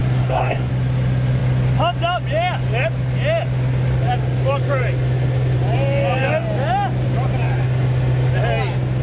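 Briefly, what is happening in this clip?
Steady drone of a single-engine light aircraft's engine heard inside the small cabin in flight, with voices talking over it.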